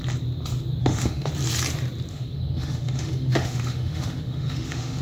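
A hand squeezing and mixing a thick, wet batter of chopped vegetables and chicken in a plastic bowl: irregular soft squelches and smacks, over a steady low hum.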